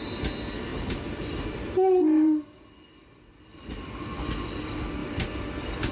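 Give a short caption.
Class 87 electric locomotive running.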